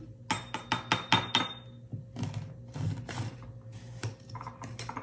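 Metal spoon clinking and scraping against a jar while scooping powder: a quick run of about six sharp taps between half a second and one and a half seconds in, one ringing briefly, then scattered softer knocks.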